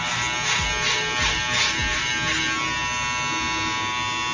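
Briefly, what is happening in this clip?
Kemei KM2024 two-blade rechargeable foil shaver running with a steady electric buzz as it is passed over the chin and neck.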